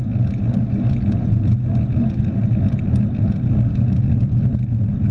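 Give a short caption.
Steady low rumble of wind buffeting and mountain-bike tyres rolling on tarmac, picked up by a handlebar-mounted GoPro on a moving bike.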